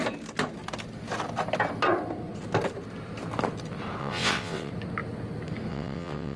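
Scattered knocks and clatter of scrap metal pieces being picked up and tossed, about one knock a second, with one of the strongest about four and a half seconds in, over a steady low hum.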